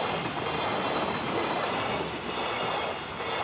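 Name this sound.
freight train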